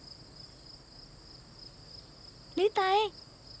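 Crickets chirping in a steady, continuous high-pitched trill. A woman's voice calls out twice near the end.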